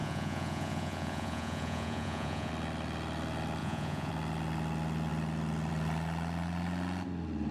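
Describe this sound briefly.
Older green Deutz tractor's air-cooled diesel engine running at a steady, unchanging pitch while it drags a tractor-pulling sled.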